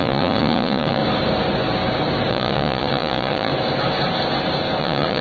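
Steady rushing noise with a faint low hum, even throughout, with no bang or sudden event.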